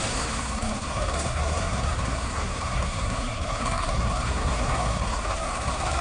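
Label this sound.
tractor engine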